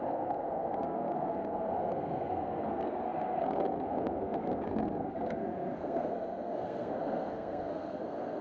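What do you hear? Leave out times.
Motor yacht under way: water rushing and splashing steadily along the hull and wake, with a faint low engine hum underneath.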